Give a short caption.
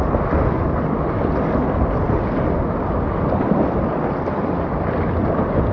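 Water splashing and churning from a swimmer's freestyle strokes, heard as a steady rushing noise.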